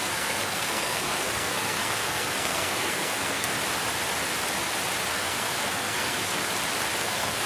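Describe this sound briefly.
Heavy rain falling steadily as an even, unbroken hiss of drops.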